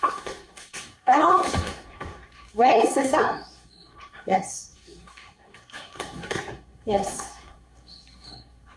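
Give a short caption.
Short bursts of low speech now and then, with soft taps and a few brief high squeaks, as a dog shifts its paws on foam balance pads.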